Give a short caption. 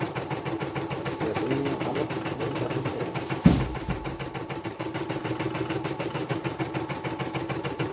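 CNY computerized embroidery machine stitching steadily, its needle running in a fast, even rhythm as the hoop carries the fabric through the design.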